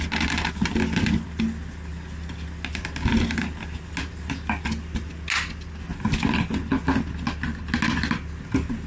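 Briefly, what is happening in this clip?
Handling noise from a latex balloon and a plastic balloon cup-and-stick holder being worked together by hand: irregular clicks, scratches and rubbing as the balloon neck is pushed into the cup and the string is pulled around it.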